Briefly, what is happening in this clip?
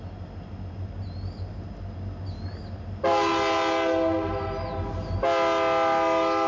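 Union Pacific SD70M diesel locomotive sounding its air horn in the grade-crossing pattern: two long blasts, a short one and a final long one. Beneath the horn runs the steady low rumble of the lead units' diesel engines as the train rolls past.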